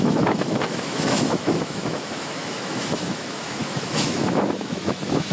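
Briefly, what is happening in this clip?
Typhoon-force wind gusting hard and buffeting the microphone, with wind-driven rain.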